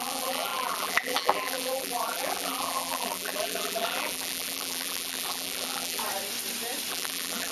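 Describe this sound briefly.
Vegetables and a nutritional-yeast roux sizzling in a stainless steel sauté pan as a wooden spoon stirs them, with frequent short clicks and scrapes of the spoon against the pan.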